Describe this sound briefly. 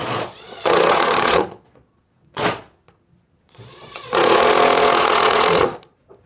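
HiKOKI cordless impact driver hammering screws through steel brackets into a plywood box.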